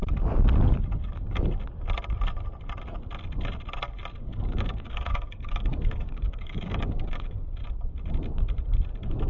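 Wind rushing and buffeting over the microphone of a model rocket's onboard camera as the rocket descends, a loud, uneven rumble with no engine sound.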